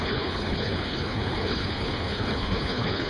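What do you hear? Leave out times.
Steady rush of air from a blower running in a garage paint booth, even and unchanging, with a faint high whine in it.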